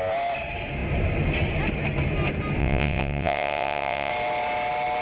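Steam locomotive whistle: a short blast at the start, then a long steady blast of several notes at once from about three and a half seconds in, over the rumble of the rolling train.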